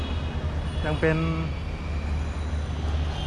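Steady low rumble of city street traffic with a constant background haze, heard from up on an elevated viaduct deck.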